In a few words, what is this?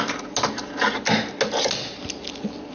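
handling noise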